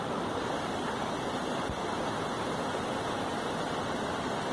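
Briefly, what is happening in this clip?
Steady rush of a small mountain waterfall splashing down rock into a shallow pool.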